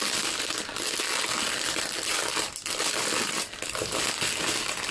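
Clear plastic wrapping crinkling and rustling as it is pulled open and off a bundle of foil-sealed diamond-painting drill packets, in continual irregular crackles.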